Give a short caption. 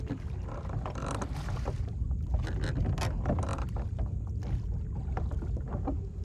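A rowboat being rowed on a river: oars dipping, splashing and knocking in irregular strokes over a steady outdoor hiss.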